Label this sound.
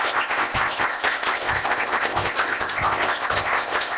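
applause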